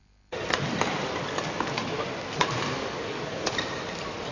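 Badminton rally: rackets striking the shuttlecock in sharp, irregular cracks about once a second, over a steady murmur from the hall crowd. The sound drops out briefly near the start.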